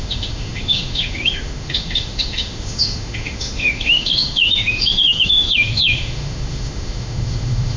Čadrg, Tolmin, Slovenia - Near source of river Tolminka
Birds and cow bell in the distance.
Lom Uši Pro. MixPre II
Slovenija, 9 July 2022, 09:46